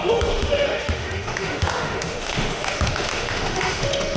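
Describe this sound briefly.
Basketballs bouncing on a gym floor, many separate thuds throughout, mixed with indistinct players' voices and calls.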